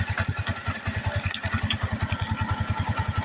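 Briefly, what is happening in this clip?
Yamaha motorcycle engine idling steadily through an aftermarket slip-on muffler, an even, fast low throb with no revving.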